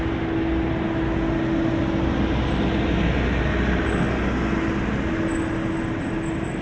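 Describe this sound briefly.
City street traffic noise.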